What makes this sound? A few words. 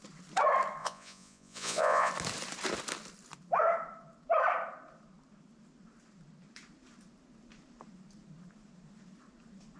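dog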